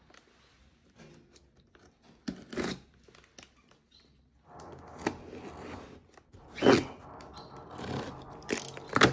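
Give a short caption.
Parcel being unboxed: a utility knife slitting packing tape, cardboard flaps scraping and knocking as they are pulled open.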